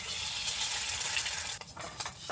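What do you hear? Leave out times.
Food sizzling in a hot frying pan.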